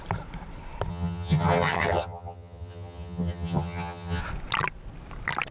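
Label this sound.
water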